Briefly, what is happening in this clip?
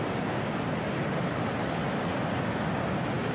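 Sea surf washing and foaming over rocks: a steady rushing noise.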